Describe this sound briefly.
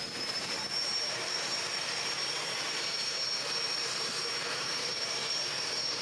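Jet funny car's turbine engine spooling up.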